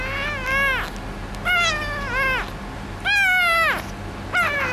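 A very young calico kitten mewing again and again while being bottle-fed: a string of high, falling mews, the loudest a little past halfway.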